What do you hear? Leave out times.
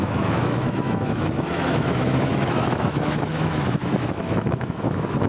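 Motorcycle engine running while riding along a road.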